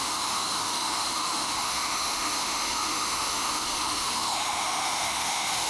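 Steady rushing hiss of blowing air with a faint hum under it; the hum stops and the hiss shifts slightly about four seconds in.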